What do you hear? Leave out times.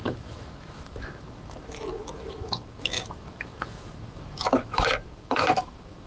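Light plastic clicks and knocks as toy cookware is handled.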